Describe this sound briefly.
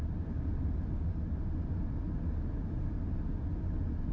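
Steady low rumble of a car driving at road speed: tyre and engine noise.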